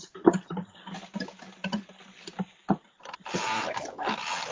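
Kitchen handling noise heard over a video call: scattered clicks and knocks of utensils and dishes, a low hum in the first half, and a short rush of noise about three and a half seconds in.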